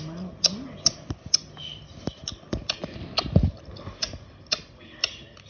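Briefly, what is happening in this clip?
Loud open-mouthed chewing close by.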